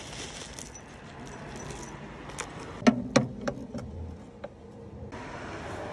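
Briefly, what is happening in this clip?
Ceramic reptile food dish and other hard cage items being handled: a run of small clinks, taps and scrapes.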